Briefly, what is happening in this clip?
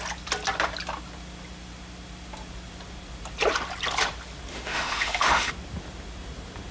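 Water splashing and trickling in a basin as someone washes by hand, in four short spells with pauses between them.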